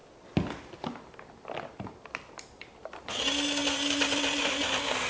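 A few knocks as the BlendJet portable blender's jar is handled and stood upright on the counter. Then, about three seconds in, its battery-powered motor starts and runs steadily for about three seconds, blending a thick mix of frozen fruit, with a steady hum and hiss.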